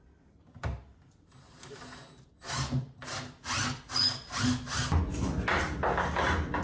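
Cordless drill driving screws into a wooden wall cabinet, run in a string of short trigger bursts starting about two and a half seconds in. Near the end a steady low hum joins in.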